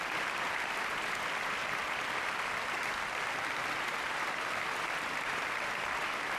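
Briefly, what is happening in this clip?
Concert-hall audience applauding, starting all at once and holding steady.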